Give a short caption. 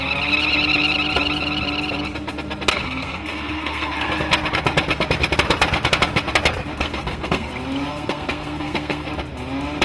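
SUV engine held high in the revs while drifting, the revs dipping briefly and climbing back several times.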